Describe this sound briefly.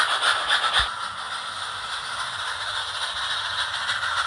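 Sound decoder in an H0 model steam tank locomotive playing steam-engine chuffs through its small speaker, the chuffs coming faster and faster as the model accelerates.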